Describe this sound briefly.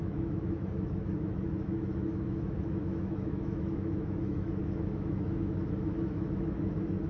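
Steady low drone of a Great Lakes freighter's engine and shipboard machinery, a constant rumble with a few steady hum tones running through it.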